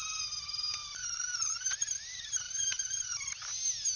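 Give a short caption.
Handheld electric rotary tool running a small steel wire brush bit against the steel of a food mincer's blade and body.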